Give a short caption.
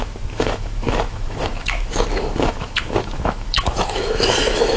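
Crunchy biting and chewing of crisp, unripe green mango slices dipped in chili salt, a fast irregular run of sharp crunches.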